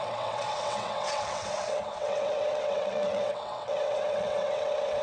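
Small electric drive motor and gearbox of a toy RC tractor whining steadily as it strains against a heavy dumbbell load, the whine dropping out briefly twice.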